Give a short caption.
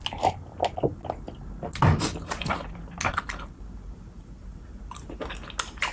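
Close-miked chewing and biting, with wet mouth smacks and clicks, from someone eating a mushroom dish.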